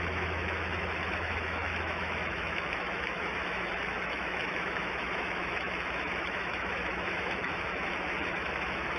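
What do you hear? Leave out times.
Steady outdoor background hiss picked up by the nest camera's microphone.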